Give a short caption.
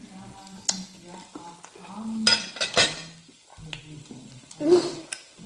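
Knife and fork clinking and scraping on a dinner plate while a steak is cut and eaten.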